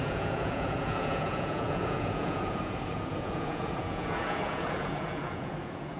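Jet engines of a Boeing 757 airliner rolling along the runway: a steady rush of engine noise with a faint whine, fading out over the last couple of seconds.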